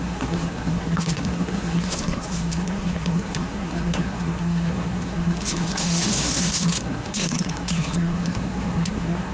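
A plastic Breyer model horse and its toy bridle being handled close to the microphone: scattered light clicks and taps, with a short rustling scrape about five and a half seconds in. A steady low electrical hum runs underneath.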